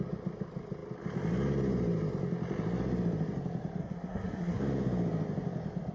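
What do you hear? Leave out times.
Mercedes OM654 four-cylinder diesel engine revved up and down several times from idle, with a deep knocking from the engine that the workshop puts down to worn rocker arms.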